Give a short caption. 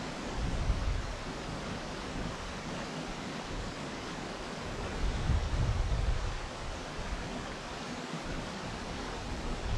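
Steady rushing of a waterfall plunging into its pool, with a few low rumbles of wind on the microphone now and then.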